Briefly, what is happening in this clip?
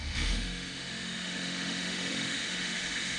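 Cordless jigsaw cutting through a foam core panel.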